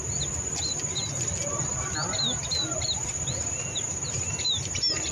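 Munias giving short, high chirps, many in quick succession. A steady high-pitched whine runs underneath.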